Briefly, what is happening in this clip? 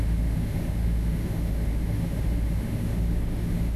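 Steady cabin noise inside a Boeing 777-300 airliner: an even, loud low rumble from its Rolls-Royce Trent engines, with a faint steady whine above it.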